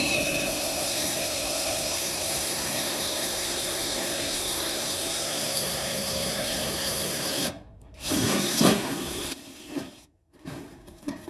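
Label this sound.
power tool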